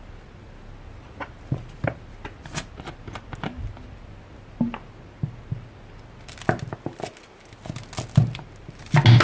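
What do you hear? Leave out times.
Thin plastic soda bottle crinkling and crackling as it is squeezed, with thick slime squelching out into a glass bowl.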